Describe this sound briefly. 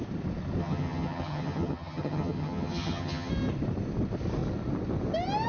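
Fire truck engine running.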